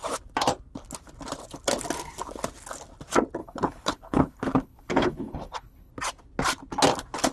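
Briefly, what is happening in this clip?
Trading-card box and foil packs being torn open and handled.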